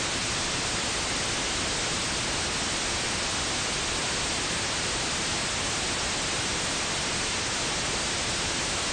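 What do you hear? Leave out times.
Loud, steady hiss of static from an analog FPV video receiver that has lost the plane's signal, strongest in the high end and unchanging throughout.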